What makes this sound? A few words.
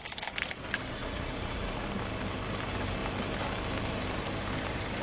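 car tyre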